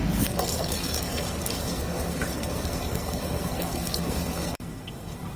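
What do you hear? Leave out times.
Fuel pouring from a can spout through a plastic funnel into the fuel tank of an antique Lockwood outboard, a steady trickle and gurgle.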